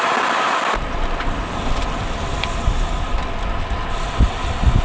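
Wind rushing over a helmet camera's microphone, with tyre noise from a road bike riding fast. About half a second in, the sound changes abruptly to a lower, gusty wind buffeting with a few low thumps.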